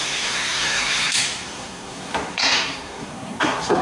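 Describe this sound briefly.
A steady electric buzz with many overtones, like a small motor running.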